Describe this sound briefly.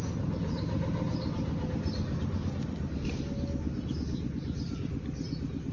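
A steady low rumble.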